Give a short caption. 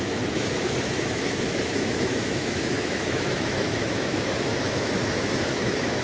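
Steady, even rushing of water, with no breaks or single events.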